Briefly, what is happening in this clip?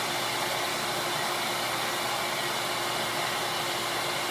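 Small benchtop sander running steadily, a constant whir with a steady hum, while small plastic slider pieces are shaped against its sandpaper disc.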